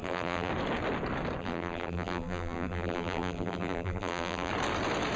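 Sprint car's V8 engine running hard at racing speed, heard from an onboard camera: loud and unbroken, with a brief dip about two seconds in.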